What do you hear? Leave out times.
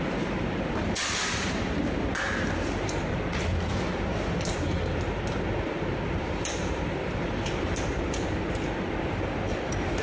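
Small hardware handled on a panel while a caster wheel is fitted: bolts, nuts and a screwdriver click and clatter.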